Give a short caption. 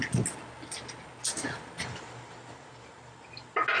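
Light clicks and rustles of a beaded necklace being handled and a person getting up and moving about.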